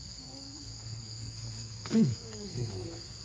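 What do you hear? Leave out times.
A steady, high-pitched insect chorus of crickets or cicadas droning without a break.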